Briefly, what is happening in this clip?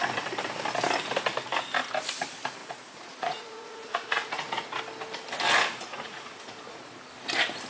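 Steel wheels of a loaded ballast car and a small electric line car clattering and rattling over small-gauge track as they roll past.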